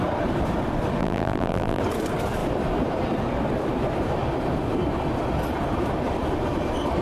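Loud, steady running noise of a Rajdhani Express passenger train on the move, its wheels rolling on the rails, heard from the open coach door.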